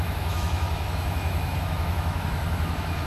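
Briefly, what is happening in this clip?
Union Pacific diesel road-switcher locomotives running as they move slowly with a cut of freight cars.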